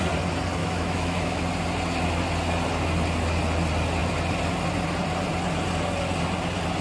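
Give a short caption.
Tractor diesel engine running steadily.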